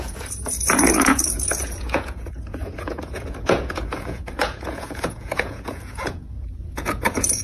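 Cardboard panels of a corrugated-cardboard cat house being fitted together by hand: irregular taps, clicks and scraping, with longer scrapes about half a second in and near the end.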